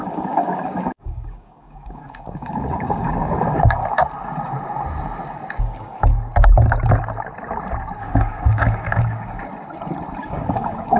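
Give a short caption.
Underwater sound picked up by a diving camera: gurgling, bubbling water with irregular low thumps.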